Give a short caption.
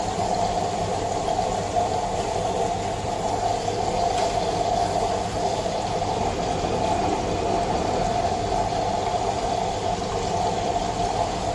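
LG DirectDrive 8 kg front-loading washing machine running an empty Rinse+Spin cycle with a little detergent to wash its drum: water and suds sloshing in the turning drum over a steady machine hum.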